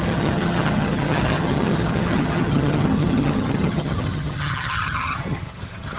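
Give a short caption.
Rotax Max Senior 125 single-cylinder two-stroke kart engine running loud at speed.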